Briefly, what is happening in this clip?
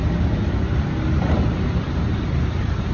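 Steady low rumble and hum of a JR East E217 series electric train standing at the platform with its doors closed.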